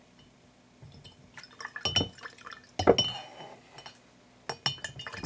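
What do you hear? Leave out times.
The flip-top cap of a plastic acrylic paint bottle snaps shut with one sharp click.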